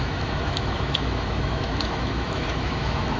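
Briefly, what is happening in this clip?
A person chewing seafood, with scattered sharp clicks from handling crab-leg and mussel shells.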